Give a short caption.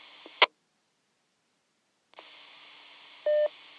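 Two-metre FM repeater traffic heard through a mobile radio's speaker.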